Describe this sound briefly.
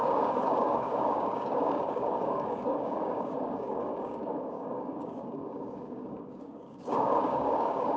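Painting turntable spun by hand under a wet acrylic pour.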